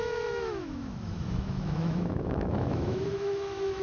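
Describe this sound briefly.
FPV quadcopter motors whining.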